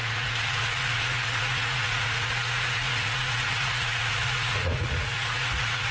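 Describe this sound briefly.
Chicken pieces frying in a wok, a steady sizzling hiss over a low steady hum.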